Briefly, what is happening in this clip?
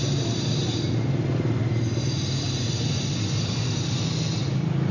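Motorbike traffic passing along a city street, a steady low drone of small engines.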